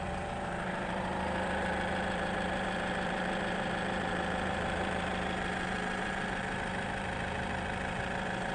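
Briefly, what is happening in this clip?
Diesel engine of a Manitou telehandler idling steadily, heard from inside the operator's cab.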